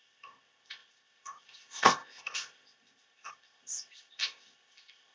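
Tall case pendulum clock ticking faintly, about twice a second, with one louder knock about two seconds in.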